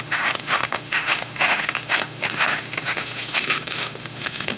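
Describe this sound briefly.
Scissors cutting through cardboard: a run of faint, irregular snips and crunches as the blades bite through the card.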